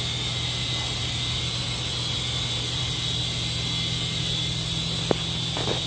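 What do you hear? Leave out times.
Syma S51H toy RC helicopter flying, its small electric motors and rotors whirring steadily with a high whine over a low hum.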